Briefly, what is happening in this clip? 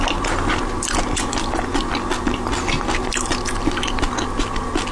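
Close-miked biting and chewing of whole shell-on shrimp in spicy marinade: steady crunching of the shells and wet, crackly mouth sounds.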